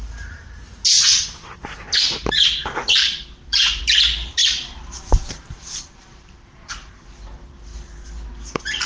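Cockatiel giving a quick run of about eight loud, short, high-pitched calls, followed by a few fainter calls near the end.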